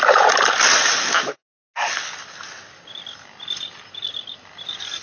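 Water splashing in bursts for about two seconds as a hooked crucian carp thrashes at the surface, then it cuts off suddenly. Faint repeated bird chirps follow.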